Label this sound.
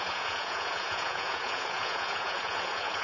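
audience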